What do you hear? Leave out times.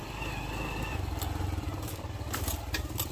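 Motorbike engine running steadily at low revs while the bike rides down a rough, muddy dirt track.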